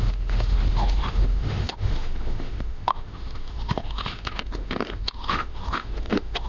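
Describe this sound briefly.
Close-miked biting and chewing of a chunk of dry Chinese loess clay: dense, gritty crunching, broken by a few brief pauses.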